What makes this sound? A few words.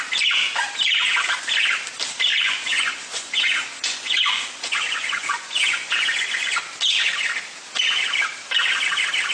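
budgie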